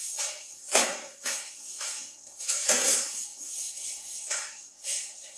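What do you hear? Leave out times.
Rolling pin working flatbread dough on a stainless steel worktable.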